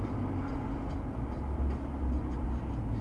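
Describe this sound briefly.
Steady low rumble of a vehicle driving.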